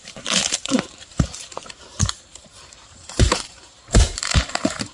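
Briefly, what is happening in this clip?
Hand hoe chopping into forest soil and roots around bamboo shoots: about a dozen irregular sharp strikes, with crumbling earth and cracking as the shoots are broken free and pulled out.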